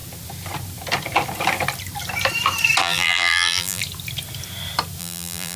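Water sloshing and dripping in a filled sink as hands move plastic toy trucks about in it, with small clicks and knocks of the toys. A short high-pitched squeal about two and a half seconds in.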